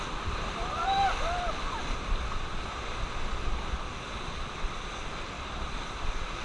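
White-water river rapids rushing and splashing around an inflatable raft, with a gusty low rumble of wind on the microphone. A brief shouted call rings out about a second in.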